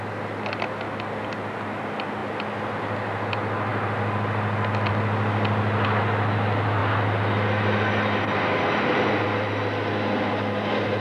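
Diesel freight locomotives approaching and passing, their engines getting steadily louder as the train nears, with a constant low drone throughout.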